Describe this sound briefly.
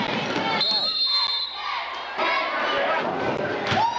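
Basketball bouncing on a hardwood gym floor during play, among many spectators' voices and shouts echoing in the gym, with a few short held tones.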